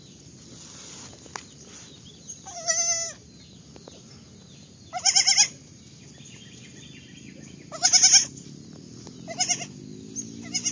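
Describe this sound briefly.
Baby goat bleating in short, high, wavering calls, about a dozen of them with quiet pauses between.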